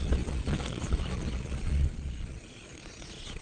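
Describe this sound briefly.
Mountain bike rolling down a dirt and rock singletrack: a steady rumble of wind on the microphone and tyres on the ground, with scattered clicks and rattles from the bike over stones.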